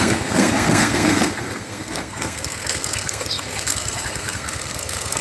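Running water, with several loud splashes in the first second and a half, then a steady trickle.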